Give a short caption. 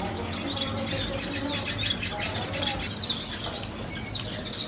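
Small cage birds in an aviary chirping continually in short high calls, with bursts of wing flapping as they fly about.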